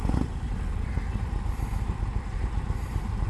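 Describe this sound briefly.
Indian touring motorcycle's V-twin engine running as the bike rides in slow traffic and comes to a stop, heard from the rider's seat.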